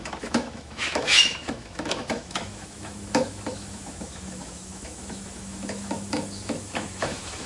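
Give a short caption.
Scattered small clicks and knocks of hand work on a motorcycle, parts and a screw being handled and fitted.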